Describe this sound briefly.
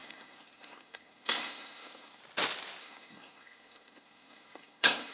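Twigs and small branches snapping as they are pulled and broken by hand in dense undergrowth.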